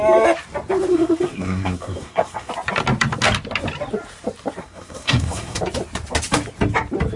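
Chickens clucking and calling in a coop, short pitched calls with a falling squawk about half a second in, amid frequent clicks and knocks.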